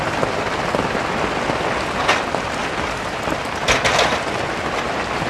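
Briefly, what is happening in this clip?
Household items being handled and put away.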